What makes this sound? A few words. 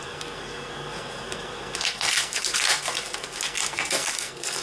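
packing tape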